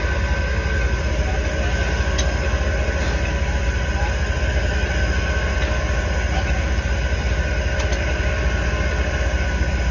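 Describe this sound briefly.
A large engine running steadily, with a deep low rumble and a faint steady whine on top.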